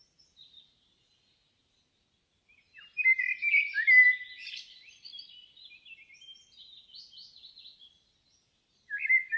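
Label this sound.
songbird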